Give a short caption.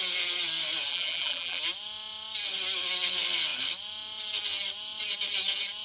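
Small handheld rotary tool with a thin cut-off disc grinding into the plastic casing of a real-time clock chip. The motor's whine dips and recovers again and again as the disc bites.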